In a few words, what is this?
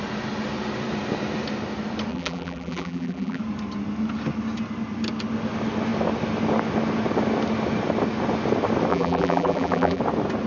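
car engine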